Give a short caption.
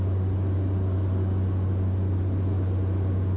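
Cabin noise of a Cessna 208 Grand Caravan climbing out after takeoff: its single turboprop engine and propeller make a steady, loud, low drone.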